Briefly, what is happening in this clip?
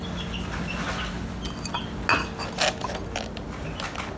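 Terracotta flowerpots clinking and knocking against each other as they are lifted and handled.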